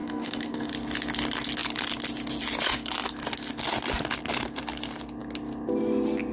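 Foil wrapper of a Yu-Gi-Oh! booster pack being torn open and crinkled by hand, a dense crackling that dies down about four and a half seconds in as the cards come out.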